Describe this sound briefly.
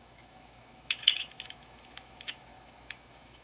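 Small plastic parts of a magnetic child-proof cabinet lock being handled, giving light clicks and taps.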